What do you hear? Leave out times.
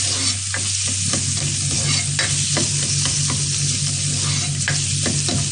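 Chopped onion sizzling in hot oil as it is sautéed, with a spatula stirring it round the pot and tapping against the pot now and then.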